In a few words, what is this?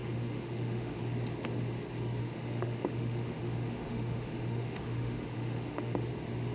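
hum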